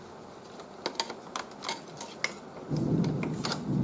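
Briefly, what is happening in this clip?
Plastic parts of an Epson L3110 inkjet printer clicking and rattling as they are handled and fitted by hand.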